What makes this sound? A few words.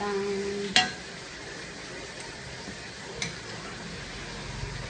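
frying pan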